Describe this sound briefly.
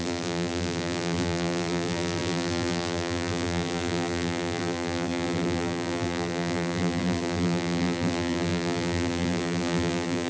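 Märklin H0 model trains running on the layout: a steady whirr of the little electric motors and metal wheels rolling on the track, with a faint high whine.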